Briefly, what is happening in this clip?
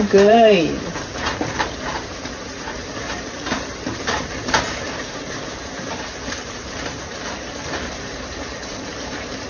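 Wooden spatula stirring meat, onions and peppers in a nonstick pot, with repeated clicks and knocks of the spatula against the pot over a steady sizzle of the food cooking.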